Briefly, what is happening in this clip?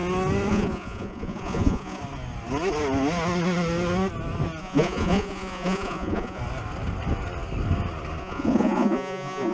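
Yamaha YZ125 single-cylinder two-stroke motocross bike ridden hard, the engine revving up through the gears in repeated rising sweeps with short drops in pitch off the throttle several times, heard from on the bike.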